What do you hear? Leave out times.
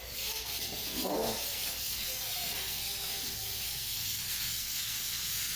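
Sandpaper rubbed by hand over walls: a continuous scratchy hiss of overlapping sanding strokes.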